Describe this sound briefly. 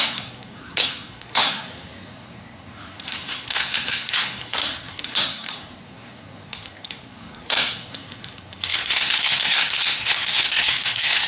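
Stickerless plastic Rubik's cube being twisted by hand: bursts of clicking as its layers turn, broken by short pauses.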